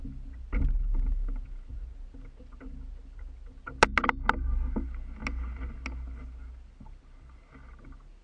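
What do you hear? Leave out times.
Water lapping and splashing against a small boat's hull, over a low rumble, with sharp slaps and knocks.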